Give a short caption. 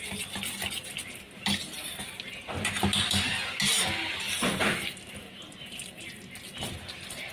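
A metal spoon stirring thick, wet semolina batter with chopped vegetables in a steel bowl: soft squelching and scraping.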